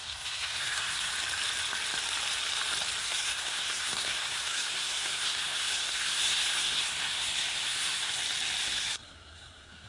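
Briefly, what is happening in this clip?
Bacon sizzling in a frying pan over a campfire.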